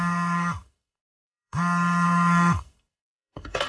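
Telephone ringing tone of a call waiting to be answered: two identical steady tones, each about a second long, a second apart. A short voice comes in near the end.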